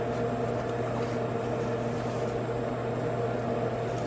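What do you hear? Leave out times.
Steady electric hum of an idling fan or motor, several fixed tones over a light hiss, with a few faint rustles and ticks as fabric is smoothed by hand.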